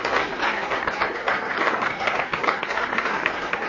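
Audience applauding: dense, steady clapping with single sharp claps standing out.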